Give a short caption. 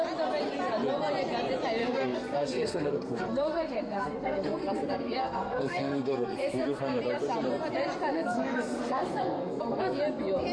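Chatter: several voices talking over one another, away from the microphone.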